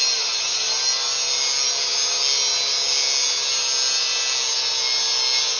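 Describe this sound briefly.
Angle grinder with a thin cut-off wheel cutting through stainless steel tubing: a steady high whine with a hiss of grinding.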